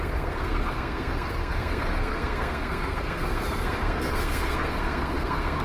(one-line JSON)
{"title": "Taichung Station, Taichung City - In the station platform", "date": "2013-10-08 11:34:00", "description": "In the station platform, Railway Construction, Station broadcast messages, Train stops, Zoom H4n+ Soundman OKM II", "latitude": "24.14", "longitude": "120.69", "altitude": "81", "timezone": "Asia/Taipei"}